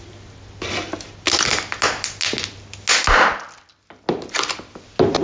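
A clear plastic cup with red contents crushed under a high-heeled sandal: a dense run of sharp plastic cracks and crackles over about two seconds, then a second, shorter run of crackles about a second later as it is pressed flat.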